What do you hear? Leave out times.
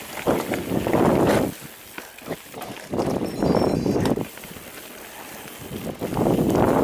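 Wind buffeting the camera microphone in repeated surges as a mountain bike rolls fast down a gravel forest trail, with tyres crunching over loose stones underneath.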